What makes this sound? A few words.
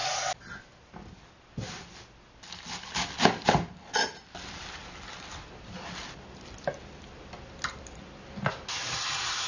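water tap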